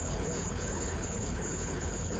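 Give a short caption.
Crickets chirping steadily in an even, pulsing high trill, over a low steady hum.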